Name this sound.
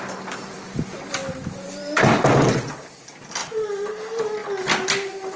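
door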